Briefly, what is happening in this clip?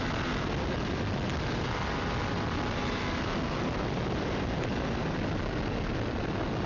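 Ducati 748 SP's 90-degree V-twin running through a 50mm Termignoni race exhaust while riding at speed, with wind rush on the microphone.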